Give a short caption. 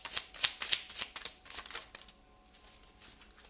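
Tarot deck shuffled by hand.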